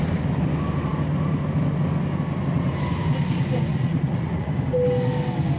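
Cummins ISL9 diesel engine of a 2011 NABI 40-SFW transit bus running, heard from inside the bus: a steady low rumble with a faint whine that eases down in pitch, and a brief higher tone about four and a half seconds in.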